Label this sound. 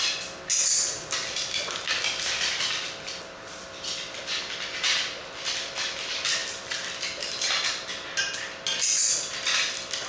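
dog claws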